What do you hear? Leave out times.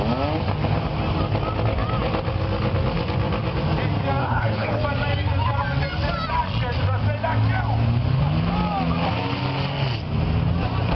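Several demolition derby car engines revving and running hard, their pitch rising and falling again and again, over the voices of the crowd.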